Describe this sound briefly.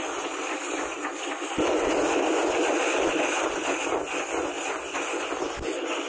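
Angle grinder with a flap disc running against a steel knife blade, grinding and smoothing the forged rebar.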